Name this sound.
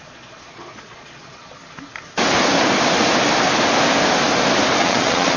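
floodwater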